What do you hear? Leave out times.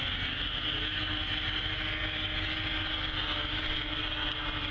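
Vintage racing snowmobiles' two-stroke engines running hard as a pack races around the oval.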